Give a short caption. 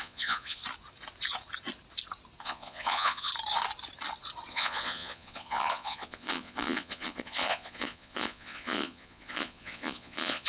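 Hard clear ice balls being bitten and crunched between the teeth close to the microphone.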